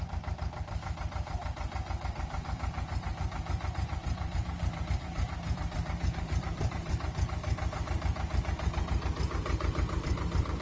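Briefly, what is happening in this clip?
Sonalika Baagban DI-30 RX compact tractor's diesel engine running with a steady, even chugging as it ploughs along a row, growing louder as it comes closer.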